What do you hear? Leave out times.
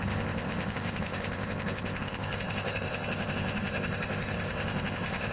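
Small skiff's outboard motor running steadily with a fast, even pulse.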